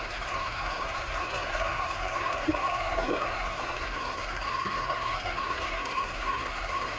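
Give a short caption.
Electric chain hoist running as it lowers a gas cylinder: a steady motor hum with a gear whine that starts abruptly and runs without a break.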